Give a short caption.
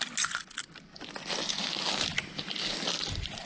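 Conifer branches and needles rustling and scraping against a climber and his rope as he descends through a tree's crown, with many sharp crackles and snaps of twigs.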